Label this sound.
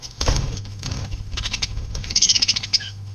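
budgerigar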